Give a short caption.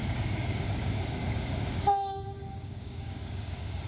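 Diesel-electric locomotive GEA 4534's engine running with a steady low throb.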